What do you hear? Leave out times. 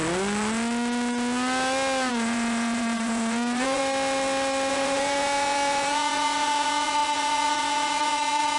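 RC flying wing's motor and propeller, heard close from on board.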